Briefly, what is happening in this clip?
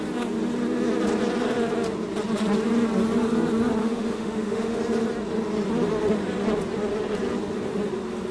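A swarm of honeybees buzzing: a dense, continuous hum of many overlapping wingbeats that swells and eases a little in loudness.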